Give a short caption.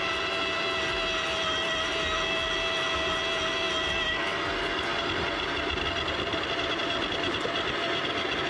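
Ryobi 40V HP brushless cordless earth auger with an 8-inch bit running steadily in the soil, its motor and gearbox giving a steady whine with several high tones.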